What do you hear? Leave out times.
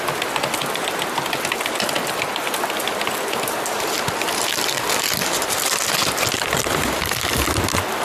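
Steady rain hiss.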